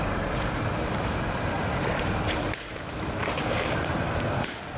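Two sharp smacks, about three seconds in and near the end, over steady outdoor background noise. The later smack, just after the pitcher's release, is a softball curveball popping into the catcher's mitt.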